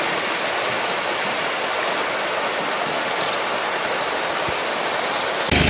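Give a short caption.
Steady, even outdoor hiss over a wet, grassy valley.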